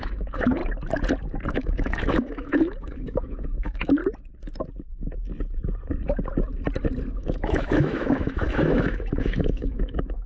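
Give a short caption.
Lake water splashing and sloshing close by as a person swims, with irregular splashes throughout.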